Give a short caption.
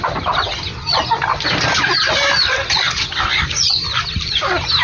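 A flock of chickens clucking and calling as they feed, with many short calls overlapping.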